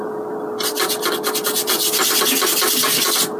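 A paintbrush scrubbed rapidly back and forth over textured papyrus paper: a scratchy rubbing made of many quick strokes a second. It starts about half a second in and grows louder toward the end.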